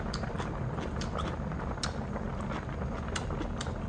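A person eating hot soup with chopsticks: scattered small clicks of chewing and of chopsticks on the bowl over a steady low room hum, with a short rising hummed "mm" near the end.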